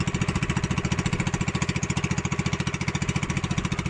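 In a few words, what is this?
boat engine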